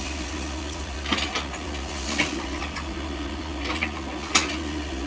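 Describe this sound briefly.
Komatsu PC78UU mini excavator's diesel engine running steadily as it digs into a hillside.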